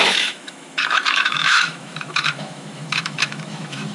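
A 3D-printed plastic pistol magazine being handled: two scraping rubs of plastic in the first two seconds, then a run of light, sharp plastic clicks in the second half.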